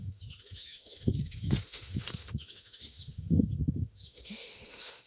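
Wind gusting against the microphone in irregular low rumbles, with faint high chirping now and then.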